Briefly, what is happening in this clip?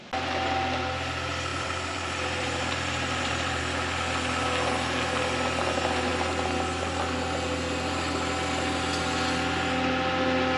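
Skid steer loader's diesel engine running steadily close by while it lifts a heavy foam-filled tire into a pickup bed.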